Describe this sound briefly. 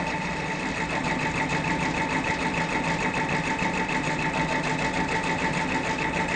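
Baby Lock Enterprise ten-needle embroidery machine stitching a lace design at its lowest speed.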